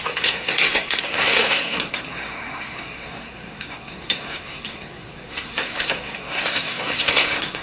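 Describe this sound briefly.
Paper takeout bag rustling and crinkling as cardboard food boxes are lifted out of it and set down on a countertop, with a few light knocks.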